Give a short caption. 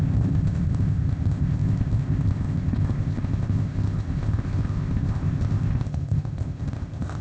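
Off-road race vehicles' engines running in a staging line, a steady deep rumble.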